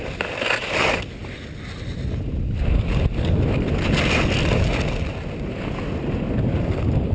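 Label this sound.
skiing wind noise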